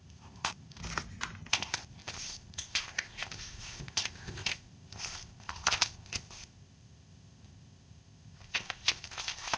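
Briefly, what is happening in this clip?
Toy packaging being opened and handled.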